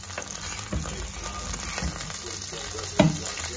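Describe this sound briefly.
Sliced onions dropped into hot oil in a frying pan, sizzling.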